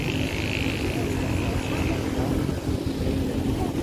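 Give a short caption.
Outdoor street noise: vehicle engines running with voices in the background.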